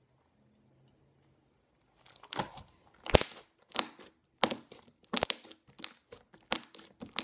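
Sticky slime popping and crackling as air trapped by pressing a perforated steel utensil holder into it is squeezed out while it is pulled apart and kneaded by hand. After a quiet start, a run of about a dozen sharp wet pops and squelches begins about two seconds in, the loudest about a second later.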